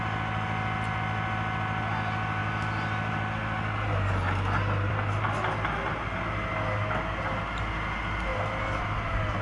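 Small crawler bulldozer's diesel engine running with a steady drone. About three and a half seconds in, the note deepens and strengthens as the machine works, and a wavering higher tone comes in over it.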